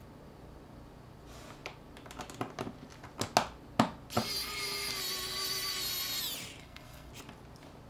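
A run of sharp clicks and taps of tools on a phone's parts, then a small electric precision screwdriver whirring for about two seconds, a high whine that winds down as it stops.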